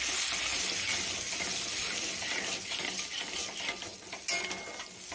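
Metal spatula stirring and scraping fried masala with freshly added water in a metal kadhai, working it into a gravy; the mixture sizzles at first. Two sharp clicks of the spatula against the pan come a little after four seconds in and again near the end.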